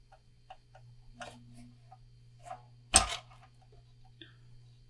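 Razor blade scraping hardened epoxy finish on a fishing rod blank to cut out a decal: quiet, irregular scratches and ticks, with one louder sharp click about three seconds in.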